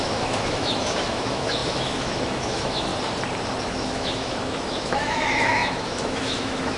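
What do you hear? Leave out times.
Outdoor street noise: a steady low hum under a noisy haze.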